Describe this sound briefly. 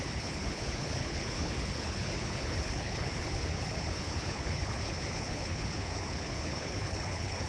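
Steady outdoor background noise in woodland: a low rumble under an even hiss, with a constant high-pitched hum.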